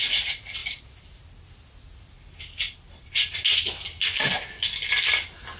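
Clinks, clatter and rattling of metal parts being handled and moved about, in several short spells, busiest and loudest about three and a half seconds in.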